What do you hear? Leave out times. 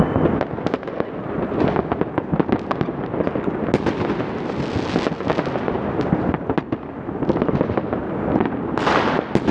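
Many fireworks and firecrackers going off at once: a continuous, dense rattle of bangs and pops.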